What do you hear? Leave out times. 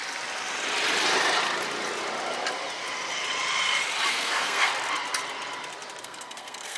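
Clicking and rattling of a hand-cranked tricycle wheelchair's chain and crank as it is driven along a road, with road traffic swelling past several times.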